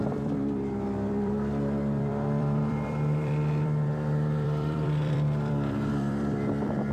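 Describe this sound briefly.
Motorboat engine running steadily under way, its pitch shifting slightly up and down a few times.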